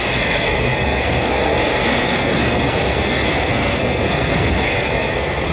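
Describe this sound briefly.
EF210 electric freight locomotive hauling a train of tank wagons through the station at speed.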